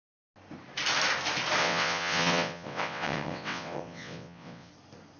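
A heavy restroom door being pushed open and swinging, with clattering knocks and rustling, loudest between about a half and three and a half seconds in, then dying away. A low steady hum of room tone cuts in just under half a second in and runs on beneath it.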